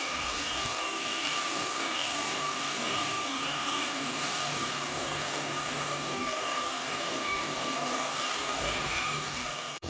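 A corded belt sander runs steadily on the top of a 2x4 wooden bench, sanding down its high spots to level it. It is a constant grinding rush with a steady motor whine.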